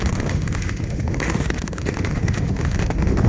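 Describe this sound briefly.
Wind buffeting the microphone while skating fast across a frozen lake, mixed with the steady scrape and hiss of Nordic ice skate blades gliding on the ice.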